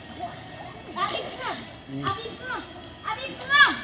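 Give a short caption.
Pool water splashing and sloshing as people wade and play in it, mixed with children's high-pitched voices and shouts.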